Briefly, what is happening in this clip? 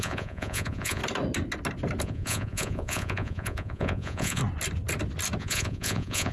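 Ratchet wrench clicking in short strokes while suspension bushing bolts are tightened.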